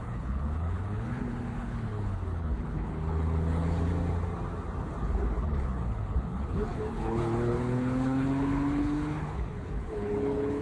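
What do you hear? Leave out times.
2008 Porsche 911 Carrera S's flat-six engine heard from inside the cabin, repeatedly rising in pitch as the car accelerates and dropping back as it eases off or changes gear, over steady road noise.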